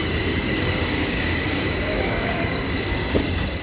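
Passenger train running, heard from inside the carriage: a steady low rumble with a thin steady high whine above it.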